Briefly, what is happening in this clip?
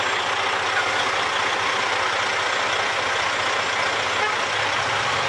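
Detroit Series 60 14-litre diesel of a Freightliner Columbia tractor truck running under way, its pitch rising and falling as it pulls around.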